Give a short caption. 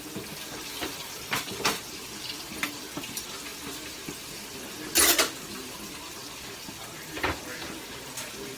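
Chicken pieces deep-frying in hot oil, a steady sizzle, with a few short knocks and clatters.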